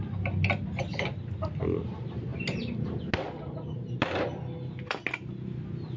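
Hammer tapping a flywheel puller on a Honda Supra X engine, about half a dozen sharp metal knocks at uneven intervals, to shock the magneto flywheel loose from the crankshaft taper.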